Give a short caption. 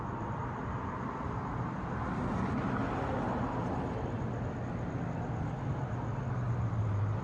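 Outdoor night ambience.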